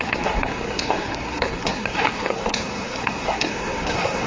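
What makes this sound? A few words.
bicycle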